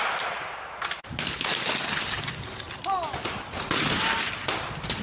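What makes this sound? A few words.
shotgun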